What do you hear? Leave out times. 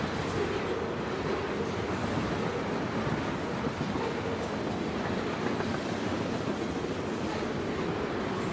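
Diesel freight locomotive sounding two long horn blasts for a grade crossing as it approaches and passes, its engine rumbling beneath.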